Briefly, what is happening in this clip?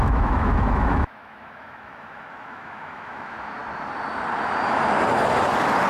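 Mercedes EQB electric SUV driving on asphalt.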